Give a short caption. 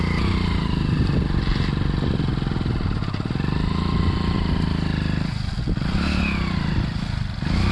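Motorcycle engine revving.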